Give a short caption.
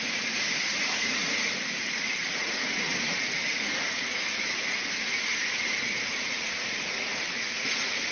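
Steady hiss with a faint high whine, unchanging throughout.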